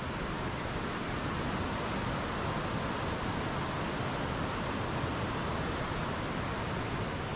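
Steady rush of falling water from a 100 ft waterfall and the rapids below it.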